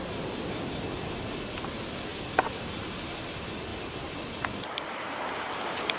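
Cicadas droning steadily in the trees, a high-pitched even buzz that cuts off suddenly about four and a half seconds in. A single sharp click sounds about two seconds in.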